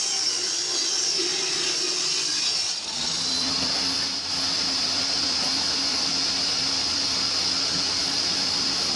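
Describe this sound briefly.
Table saw running, cutting through the pine sides of a wooden beehive box in several passes. Its high whine sags in pitch each time the blade bites into the wood, and a lower rumble comes in during each cut.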